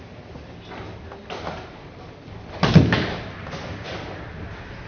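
A heavy thud about three seconds in, followed by a rumble that fades away: a nine-pin bowling ball landing on the lane and rolling toward the pins.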